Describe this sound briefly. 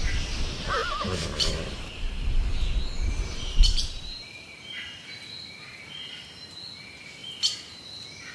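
Ponies whinnying.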